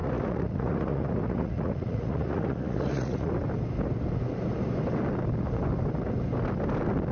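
Loud, steady wind buffeting the microphone of a moving motorcycle, with the motorcycle's engine running steadily underneath.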